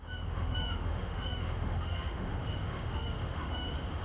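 A flock of birds calling, many short calls one after another over a steady low rumble.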